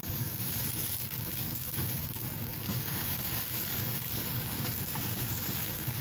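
Stuffed fried tofu pouches (aburaage) pan-frying in oil: a steady sizzle with many small crackles and pops.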